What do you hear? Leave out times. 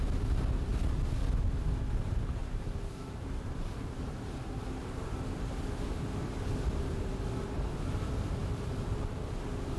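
Twin Yamaha 200 outboard motors running at speed, a steady engine hum over the rush of hull spray and wake, with wind buffeting the microphone.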